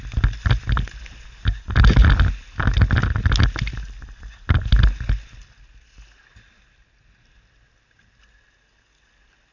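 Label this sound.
water splashing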